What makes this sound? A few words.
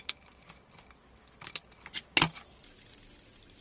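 air compressor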